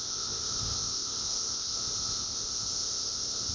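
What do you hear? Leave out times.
Chorus of Brood X periodical cicadas: a loud, steady, high-pitched drone with a fainter, lower steady tone beneath it.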